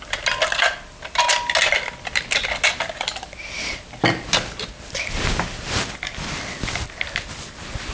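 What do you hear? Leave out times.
Kitchenware being handled on a table: small clicks, taps and clinks of measuring spoons, a glass pitcher and a vanilla bottle.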